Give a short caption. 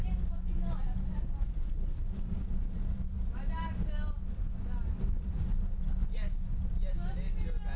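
Bus engine and road rumble heard from inside the passenger cabin, a loud steady low drone, with passengers' voices chattering over it on and off.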